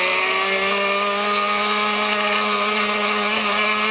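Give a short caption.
Racing minibike's small two-stroke engine at full throttle, heard close up from on board. Its high, buzzing pitch climbs steadily along each straight and drops sharply each time the rider brakes for a corner, a handful of times over the lap.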